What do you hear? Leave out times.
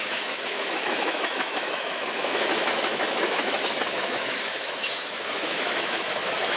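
Freight cars of a long CSX train rolling past close by: a steady rumble and clatter of steel wheels over the rail joints.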